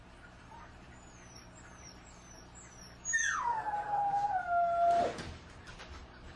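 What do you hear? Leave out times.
A dog howling.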